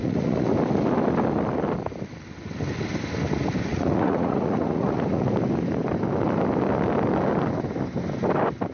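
Wind rushing over a phone's microphone from a moving vehicle, with road and engine noise underneath. It eases briefly about two seconds in.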